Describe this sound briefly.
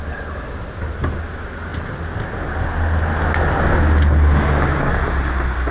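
Hands working a bicycle tyre on its rim, with a few sharp clicks and knocks.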